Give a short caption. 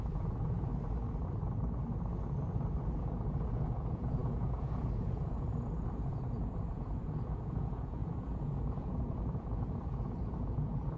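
A car driving along a road: a steady low rumble of road and engine noise, with no sudden changes.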